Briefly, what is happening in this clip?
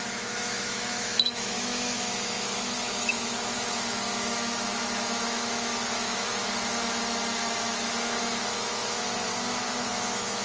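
DJI Mavic Pro quadcopter hovering about a metre off the ground just after take-off, its propellers giving a steady buzzing whine.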